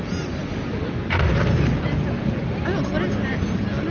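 A single sharp bang about one and a half seconds in, with a short rumbling tail: a 30 cm (shakudama, No.10) aerial firework shell being launched from its mortar. Crowd voices chatter throughout.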